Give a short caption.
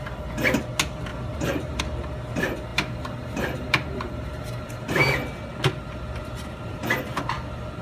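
Automated switch-test rig's actuator probe pressing the buttons of a car climate control panel, making a run of short sharp clicks over a steady machine hum.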